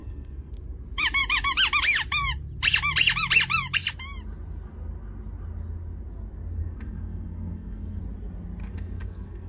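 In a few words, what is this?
bulb horn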